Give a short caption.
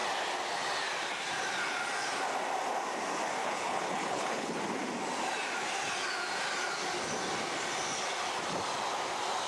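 Freightliner intermodal container train passing at speed.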